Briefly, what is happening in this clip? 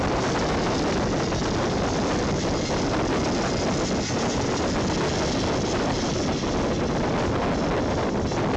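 Boat under way: its engine running steadily, mixed with heavy wind noise on the microphone. The sound is loud and unbroken.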